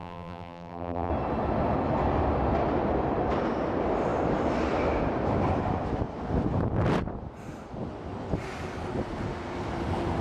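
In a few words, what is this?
subway train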